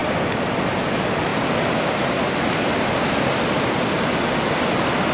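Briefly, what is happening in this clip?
Ocean surf and churning whitewater: a steady rush of breaking waves.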